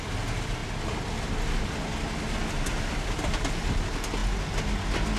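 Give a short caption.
A small motor vehicle's engine running steadily as it drives through floodwater in heavy rain, with the hiss of rain and water splashing around it and scattered small ticks and splashes.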